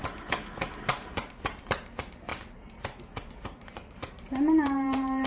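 A deck of tarot cards shuffled by hand, crisp card snaps about three a second. Near the end a voice hums one long held note.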